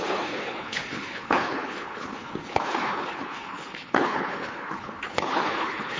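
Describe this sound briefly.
Tennis rally.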